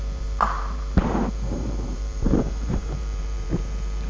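A few faint clicks and taps from a small object being handled: one sharp click about half a second in, another a second later, then softer taps, over a steady low mains hum.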